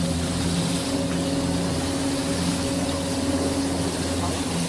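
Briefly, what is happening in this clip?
Boat's engine running with a steady low drone, over a hiss of wind and water noise.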